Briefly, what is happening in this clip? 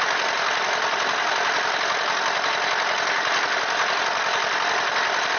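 Portable concrete mixer running: its small single-cylinder diesel engine runs steadily.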